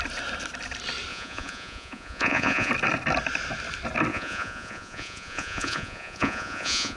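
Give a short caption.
Irregular crunching and rustling of a player moving on foot.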